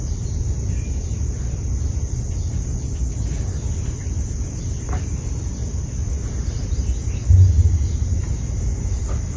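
Steady high-pitched insect drone, such as crickets, over a low background rumble, with a single dull thump about seven and a half seconds in and a few faint ticks.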